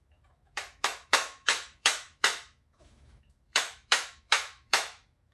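A run of sharp clicks as the parts of a Ruger AR-556 rifle are handled: six in quick succession about a third of a second apart, a short pause, then four more.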